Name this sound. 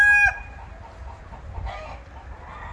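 chicken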